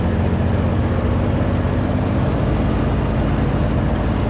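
John Deere riding lawn tractor running at a steady engine speed as it drives across the lawn mowing, a constant loud drone with no change in pitch.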